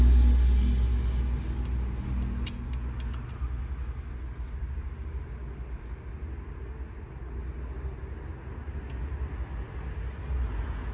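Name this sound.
rumble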